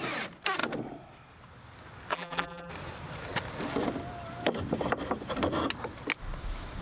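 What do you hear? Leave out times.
Cordless drill driving screws into pine boards, with a bar clamp being worked on them. Squeals that rise and fall in pitch, and clusters of clicks and knocks.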